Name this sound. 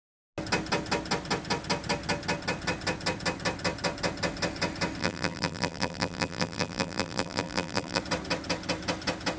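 hydraulic breaker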